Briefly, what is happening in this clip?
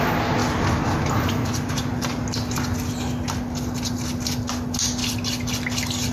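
Metal fishing-reel parts being brushed and sloshed in a shallow tray of diesel, faint liquid splashing and small clicks.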